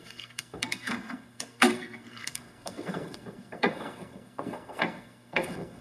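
Irregular metallic clicks and clunks from hand work on the upper blade guide of a 1950s Do-All vertical band saw as it is adjusted and greased, the loudest knock about two seconds in.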